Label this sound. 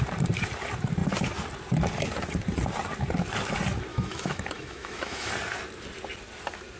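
scythe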